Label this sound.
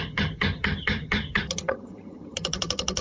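carving gouge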